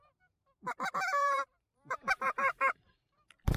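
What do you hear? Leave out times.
Canada geese honking and clucking in fast, loud runs of repeated calls, the sound of a flock being worked in to decoys.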